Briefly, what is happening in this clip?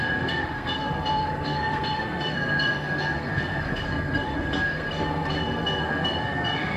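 Diesel locomotive engine running steadily, a mechanical drone with a high steady whine and a fast, even ticking.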